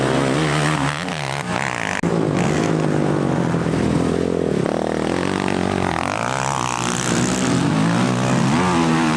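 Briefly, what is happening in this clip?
Racing quad bike engines revving hard as they pass, several machines overlapping, the pitch climbing and dropping over and over as they accelerate and shift gears.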